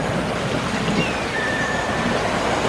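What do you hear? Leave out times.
Waves breaking and washing on a beach, a steady rush of surf.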